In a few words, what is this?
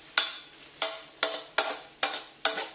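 pan stirring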